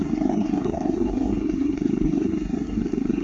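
A steady low hum with a fine rapid flutter, the kind of background drone a desktop microphone picks up from a computer or room, with one faint click near the end.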